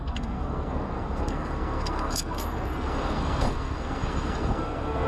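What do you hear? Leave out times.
Steel transfer chain clinking and rattling as it is handled, with several sharp clinks, over the steady low rumble of a heavy tow truck's diesel engine idling.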